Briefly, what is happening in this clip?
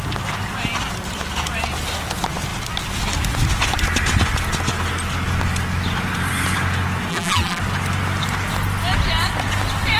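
Hoofbeats of a horse cantering on a sand arena.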